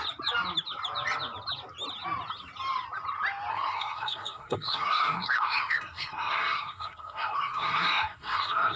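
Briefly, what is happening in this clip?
Newly hatched Muscovy ducklings peeping, many at once.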